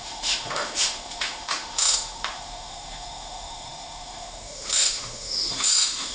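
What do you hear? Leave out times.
A socket ratchet wrench clicks as it turns the crankshaft of a Honda CB550 four-cylinder engine by hand to find top dead center for a leak-down test.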